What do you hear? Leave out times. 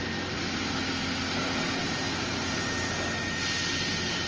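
Gantry CNC router with a swivelling head running.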